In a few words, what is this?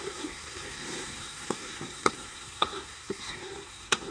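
frying food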